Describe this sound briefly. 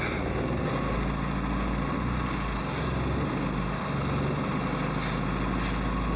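Race-prepared Ford 1172 sidevalve four-cylinder engine running with its throttle worked by hand at the carburettor, its low note shifting unevenly; the engine has just been brought back to life after being unstartable.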